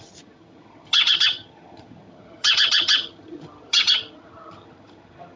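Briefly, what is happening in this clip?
House sparrow chirping.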